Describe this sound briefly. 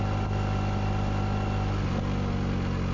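2023 BMW R1250RS's boxer twin through an open exhaust, slip-on muffler removed and catalytic converter kept.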